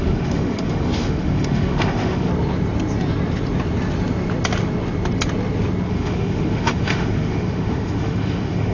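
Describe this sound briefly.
Cabin noise of an Airbus A330 on its landing rollout, spoilers up.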